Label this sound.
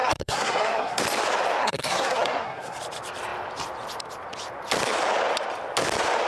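rifle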